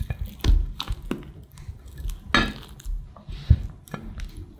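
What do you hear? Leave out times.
Electric hand mixer whipping cream in a glass bowl, running steadily.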